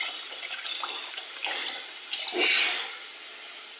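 Milk poured from a steel bowl into a pot on the stove, a liquid splashing and gurgling that swells about one and a half and again about two and a half seconds in, then dies away.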